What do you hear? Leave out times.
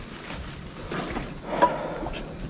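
Outdoor rural ambience: a steady high-pitched insect drone.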